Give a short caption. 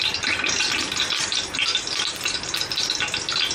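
Ghee sizzling and crackling in a hot pressure cooker as spoonfuls are dropped in, with the metal spoon scraping and tapping as it scoops ghee from the jar.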